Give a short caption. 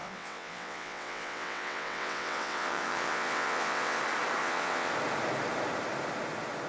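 Applause.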